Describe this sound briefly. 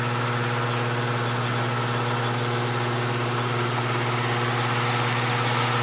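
Steady low mechanical hum at one unchanging pitch, like machinery idling, with a few faint clicks.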